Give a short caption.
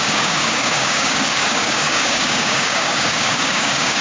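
Small forest stream running steadily over rocks.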